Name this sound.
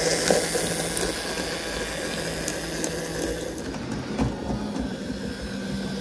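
model train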